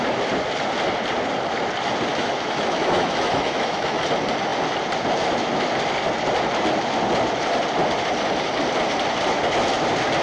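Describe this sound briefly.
Heavy hail with rain pelting down: a loud, steady, dense clatter of hailstones striking the ground.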